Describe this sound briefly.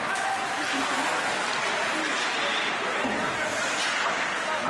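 Spectators talking and calling out over one another, the voices overlapping and echoing in an indoor ice rink.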